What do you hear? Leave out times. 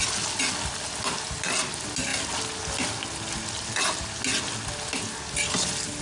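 Metal spatula scraping and clacking against a metal wok as corned beef and sliced hot dogs are stir-fried, with frequent sharp scrapes over a steady sizzle of frying oil.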